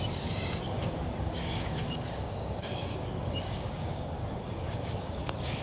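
Birds calling over and over above a steady outdoor hiss, with one sharp click near the end: a putter striking a golf ball.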